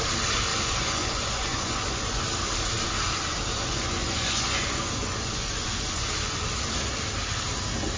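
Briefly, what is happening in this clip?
Pot of beef broth bubbling at a boil, a steady sizzling hiss that slowly quietens as the soaked lentil-and-wheat haleem mix is poured in and stirred with a silicone spatula.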